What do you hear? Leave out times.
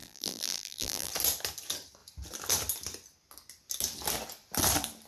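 Broken plastic toy-train pieces crackling and snapping under a Nike Air Force 1 sneaker's sole as it treads and grinds on the pile, in bursts of rapid clicks with short pauses between them.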